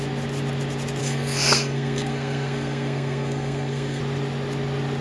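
Steady low mechanical hum in the room. About one and a half seconds in there is a brief rustle as the journal's pages and ribbon are handled.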